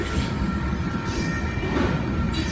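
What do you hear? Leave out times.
Freight train's covered hopper cars rolling past close by.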